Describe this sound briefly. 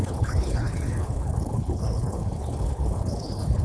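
Outdoor ambience: a steady low rumble.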